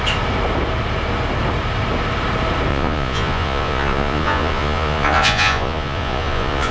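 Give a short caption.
Semi-truck diesel engine idling steadily, a low even rumble.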